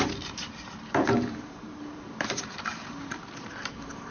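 Small Japanese folding pruning saw and a wooden board being handled: a sharp clack right at the start and another about a second in, then a short scratchy rasp of the saw teeth on the wood about two and a half seconds in.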